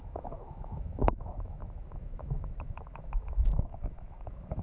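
Muffled water sloshing and low rumbling, heard through a microphone dipped partly under the surface of a shallow rock pool, with scattered small clicks and a sharp knock about a second in.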